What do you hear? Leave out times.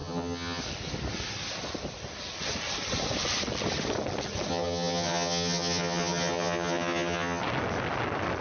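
Small single-engine propeller plane flying in low overhead on its landing approach.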